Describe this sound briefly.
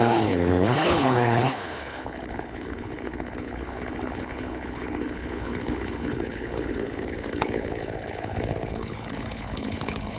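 Echo CS-4510 two-stroke chainsaw cutting through a log at high revs, its pitch sagging and rising as the chain bites, in three long cuts with short drops in revs between them.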